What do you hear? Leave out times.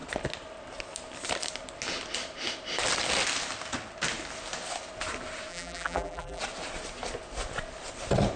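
Unboxing sounds: the cardboard box's flaps being opened and handled.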